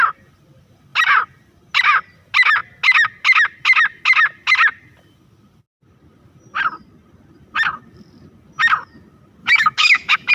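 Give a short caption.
Grey francolin calling: a series of short, sharp notes that starts sparse and quickens into a rapid run.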